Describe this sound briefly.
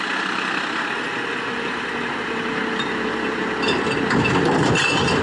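Mack cab-over rear-loader garbage truck's diesel engine running as the truck drives up and stops.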